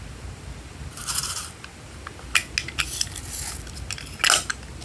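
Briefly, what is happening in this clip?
Small hard-plastic clicks and snaps from a plastic toy case being handled.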